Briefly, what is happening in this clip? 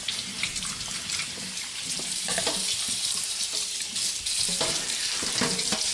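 Kitchen tap running into a stainless steel colander of Roma tomatoes in the sink, with light knocks as the tomatoes are turned by hand against the metal.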